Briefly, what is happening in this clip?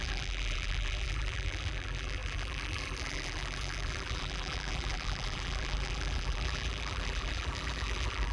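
Go-kart engine running under throttle as the kart laps the track, heard close up from the kart, with a strong low rumble and a note that rises and falls through the corners.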